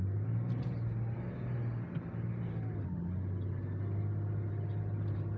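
Nissan Patrol's turbocharged engine pulling steadily as the 4x4 drives a rough, rocky off-road track, heard from inside the cab. The engine pitch holds mostly level, with a brief shift about three seconds in.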